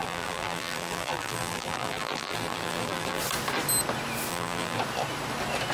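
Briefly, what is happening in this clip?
Plastic air cleaner housing on a Chevy S10 being pushed and worked into its seat in the engine bay: hard plastic rubbing and scraping, with a string of irregular sharp clicks and knocks as it snaps into place.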